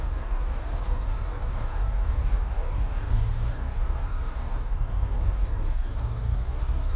all the mornings of the ... - jan 30 2013 wed
Maribor, Slovenia, 30 January 2013